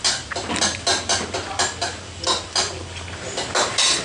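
Uneven run of light clicks and knocks from kitchen or table utensils, about three a second, with one louder knock near the end.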